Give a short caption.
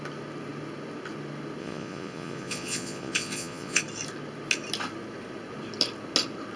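Metal fork clicking and scraping in a plastic food tray and on a plate: a few single clicks.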